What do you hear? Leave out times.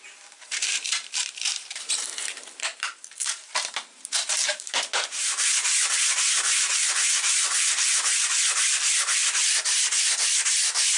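Abrasive paper in a hand sanding block rubbed back and forth over a steel billhook blade in rapid, even strokes, taking off rust.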